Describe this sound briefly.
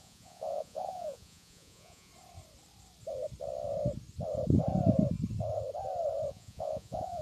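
Spotted dove cooing: groups of short coos that rise and fall, repeated again and again with brief pauses between groups.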